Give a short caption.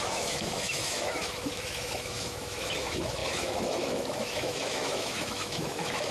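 African elephants drinking at a shallow waterhole: water sloshing and splashing irregularly as their trunks dip and swirl in the pool, under a faint steady hum.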